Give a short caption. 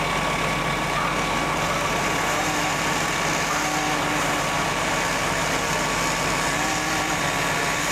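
Fire engine's diesel engine running steadily while it pumps water into the connected hose lines.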